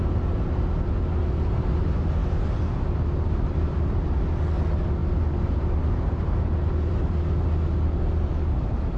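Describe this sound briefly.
Yamaha Aerox scooter engine running on the move, recorded from a camera mounted on the scooter.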